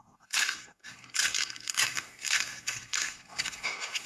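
Hollow fried semolina gol gappa puris cracking as they are pressed and broken open by hand: about five sharp cracks roughly half a second apart, then fainter crackling near the end. The dry crackle shows the shells are fried crisp.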